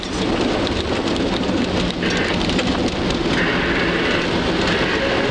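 Off-road 4x4 driving along a wet, muddy track, heard from inside the cab: a loud, dense, continuous rumble of engine and tyres with water and mud splashing against the body.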